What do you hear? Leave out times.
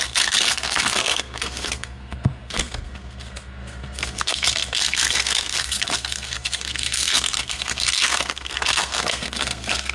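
Foil trading-card pack wrappers being torn open and crinkled in spells, with small sharp clicks as the cards are handled. A steady low hum runs underneath.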